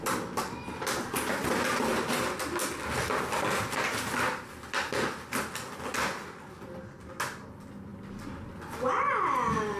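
Cardboard and plastic packaging being handled: a rapid run of rustles, scrapes and knocks as a cardboard box is opened and a boxed toy playset with a clear plastic tray is pulled out, easing off after about six seconds. Near the end a child's voice gives a drawn-out, wavering exclamation.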